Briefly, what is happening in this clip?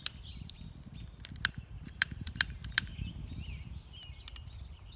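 Birds singing steadily in the background, with sharp clicks from a utility lighter being snapped. The clicks are scattered.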